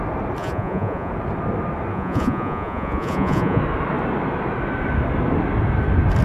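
Airbus A320neo's jet engines running at high power during a rejected takeoff run on the runway, a steady rumbling roar that grows louder near the end.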